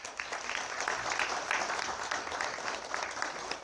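Audience applauding: many people clapping, building up over the first second and then going on steadily.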